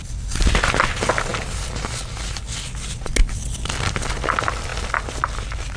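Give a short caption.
Hands squeezing and crushing powdery reformed gym chalk and cornstarch: soft crunching with short squeaks from the compressed powder.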